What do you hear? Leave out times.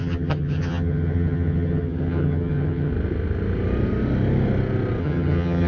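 ATV engine running under way along a trail, with scattered knocks and rattles.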